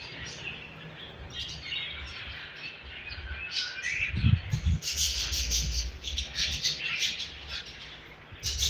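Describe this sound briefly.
A flock of budgerigars chattering, a fast, high-pitched chirping and warbling that keeps going with short gaps.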